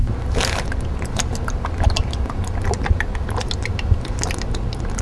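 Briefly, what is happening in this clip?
A man gulping liquid straight from a small plastic bottle: a long run of small wet swallowing clicks and gulps, irregular and fairly quiet.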